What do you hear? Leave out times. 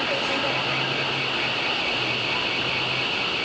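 New York City R160A-1 subway trains running along an elevated steel structure, the wheels clicking over rail joints.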